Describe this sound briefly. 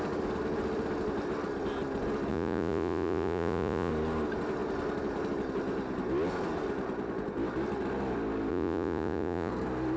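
Jawa 50 type 21 Pionýr moped's 50 cc single-cylinder two-stroke engine running under way, geared with a 14-tooth sprocket.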